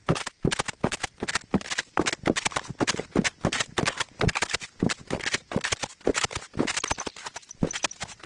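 Shovel blade scraping and clinking into stony dirt, with soil and stones tipped into a wheelbarrow: a dense, irregular run of sharp knocks and scrapes, several a second.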